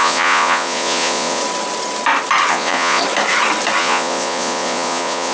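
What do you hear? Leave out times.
Diced tomatoes sizzling in a hot stainless steel frying pan with shallots and butter.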